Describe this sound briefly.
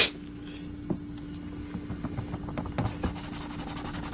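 Cloth or applicator rubbing paint into a leather knife sheath, a continuous rubbing dotted with small clicks and taps.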